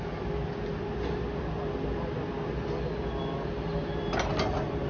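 Two electric train cars slowly closing in on each other to couple: a steady low rumble with a faint constant hum, and a few sharp clicks a little over four seconds in.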